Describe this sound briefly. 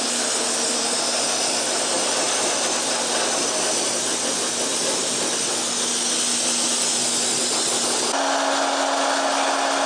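Pet grooming dryer running, with steady blowing air and a steady motor hum.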